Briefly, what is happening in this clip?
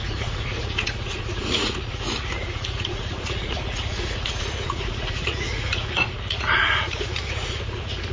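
Chopsticks clicking and scraping against ceramic rice bowls and a clay pot as two people eat braised pork with rice, with eating sounds between the clicks. A steady low hum lies underneath.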